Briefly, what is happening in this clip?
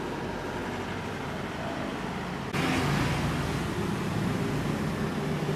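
Road traffic running steadily, with the engines and tyres of passing vehicles swelling and fading.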